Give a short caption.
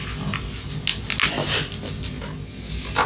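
Dry-erase marker scratching and squeaking on a whiteboard in a series of short strokes as numbers are written.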